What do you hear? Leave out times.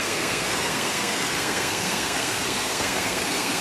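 Waterfall on a mountain stream, water rushing steadily over rocks.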